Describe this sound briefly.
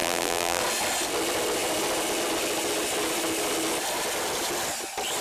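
Electric hand mixer running steadily, its twin wire beaters whisking egg yolks and oil into mayonnaise in a stainless steel bowl.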